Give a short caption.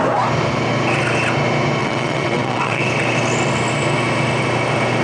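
Milling machine spindle running with a steady motor hum, and its cutter biting into a metal part.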